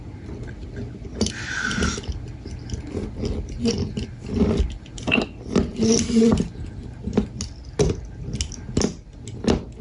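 Toy die-cast monster truck with rubber tyres being handled on a wooden tabletop: pressed down on its springy suspension and rolled by hand, giving scattered light clicks and knocks of plastic and metal, with soft scraping and rustling in between.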